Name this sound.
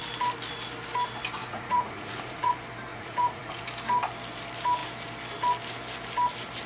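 medical laser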